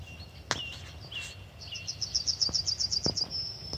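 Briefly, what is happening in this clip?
Wild birds singing faintly.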